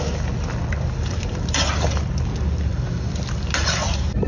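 Metal ladle stirring shiitake mushrooms in a steel pot, with two sharp scrapes against the pot over a steady frying hiss.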